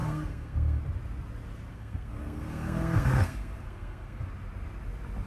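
BMW M5 Competition's twin-turbo V8, fitted with downpipes and aftermarket intakes, being driven on the throttle. The revs drop suddenly as the driver lifts off right at the start, a short rising pull follows about three seconds in and is cut off sharply, and the engine otherwise rumbles low and steady.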